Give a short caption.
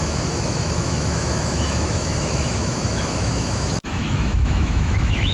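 Steady high-pitched drone of an insect chorus, with a few short descending bird chirps.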